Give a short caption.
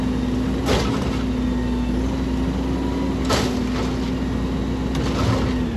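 Automated side-loader garbage truck at work: its diesel engine revs up and holds with a steady whine while the hydraulic arm dumps a cart, with three loud bangs as the cart and trash slam into the hopper.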